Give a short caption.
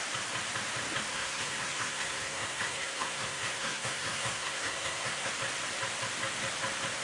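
Canal lock filling: water pours through the open paddles of the upper lock gate in a loud, steady rush.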